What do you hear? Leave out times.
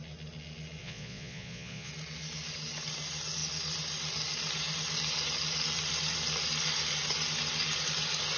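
Abalone in their shells sizzling in a wok.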